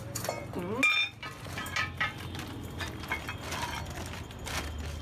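Metal bicycle parts, the fork among them, clinking and knocking as they are picked up and handled on a concrete floor, with one loud ringing clink about a second in and several lighter knocks after it.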